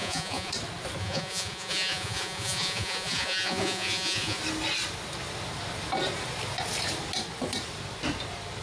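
Metal spatula scraping and knocking against a wok as vegetables and meat are stir-fried, in irregular strikes over a steady light sizzle.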